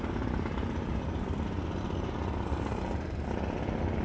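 Steady outdoor background rumble.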